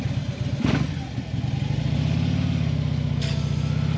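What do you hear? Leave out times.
2015 Harley-Davidson Ultra Limited's V-twin engine running at low speed with a loping, uneven beat.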